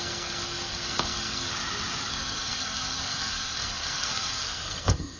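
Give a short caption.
Wooden spatula stirring and scraping chicken and vegetables in a pot.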